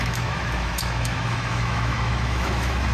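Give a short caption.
A steady low rumble with scattered short clicks and light knocks as an aluminum fan shroud is handled and test-fitted against the radiator.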